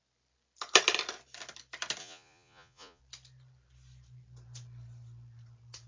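Hard craft tools clattering together as one is picked up, in two bursts about a second and one and a half seconds in. Then scattered small clicks as a pick tool works at the foam adhesive dots on a cardstock panel, over a low steady hum.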